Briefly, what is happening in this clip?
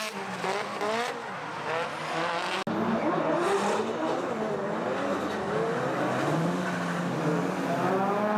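Drift cars at full throttle, their engines revving up and down through a corner, with tyres squealing in several bursts.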